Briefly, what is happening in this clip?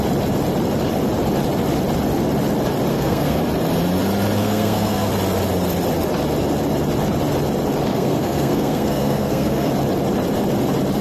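Suzuki 125cc two-stroke engine of a homemade rail cart running at speed under a steady rushing noise.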